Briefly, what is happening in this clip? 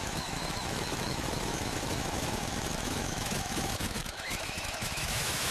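Whine of a Traxxas 4x4 Slash VXL RC car's brushless motor and drivetrain, its pitch rising and falling with the throttle.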